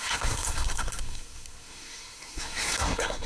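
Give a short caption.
A canister gas camping stove lit with a match, its burner hissing steadily while meatballs sizzle in a frying pan.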